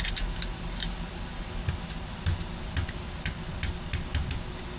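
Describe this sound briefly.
Scattered light taps and clicks of hands handling card stock and sticky tape on a plastic stamping platform.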